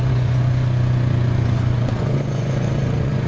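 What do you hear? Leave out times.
Kawasaki Versys 650's parallel-twin engine running through a Giannelli aftermarket exhaust while riding, with rushing wind noise. The engine note drops as the bike slows.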